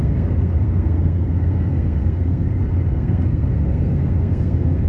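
Airliner cabin noise: a steady low drone of the turbofan engines and rushing air, heard from inside the passenger cabin.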